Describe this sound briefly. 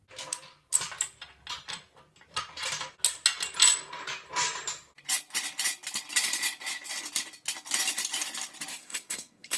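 Metal clinking and clattering as the wing-nut clamps on a paint pressure pot's lid are fitted and tightened down.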